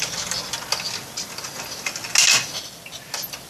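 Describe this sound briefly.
Marble-run automaton running: light, irregular clicking and ticking from its moving mechanism and circulating marbles.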